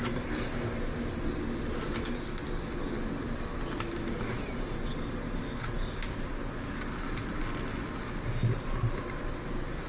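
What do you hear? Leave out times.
Carving knife paring thin cuts from a basswood block, soft scraping with small scattered clicks.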